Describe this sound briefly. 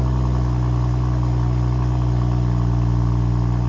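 BMW M340i's B58 3.0-litre turbocharged straight-six idling through a newly fitted Milltek downpipe and full exhaust system.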